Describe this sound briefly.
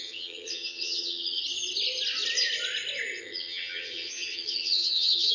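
Birds chirping and twittering in a dense chorus that swells and fades in slow waves.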